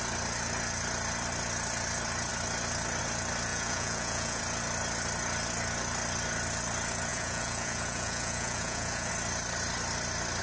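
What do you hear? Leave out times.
Truck-mounted borewell drilling rig running under load while drilling: the engine and air compressor run loud and steady, with the rush of compressed air blowing dust and rock cuttings out of the hole.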